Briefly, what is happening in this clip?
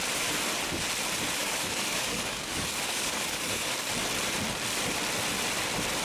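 Heavy storm rain pouring onto a vehicle's roof and windows in strong wind: a steady, loud rush with no letup.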